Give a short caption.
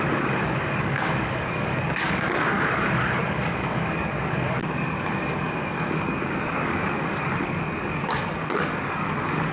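Aggressive inline skates rolling on pavement, with several sharp clacks of the skates hitting the ground or an obstacle: a couple early and a cluster later, over a steady background hum.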